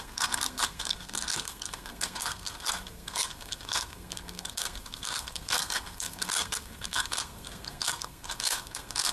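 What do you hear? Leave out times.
A 5x5x5 Rubik's cube being turned rapidly by hand.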